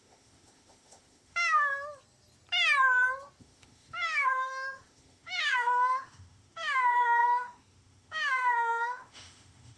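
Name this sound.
cat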